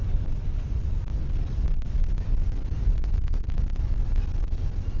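Low, steady rumble of a freight train's cars rolling past, mixed with wind buffeting the microphone.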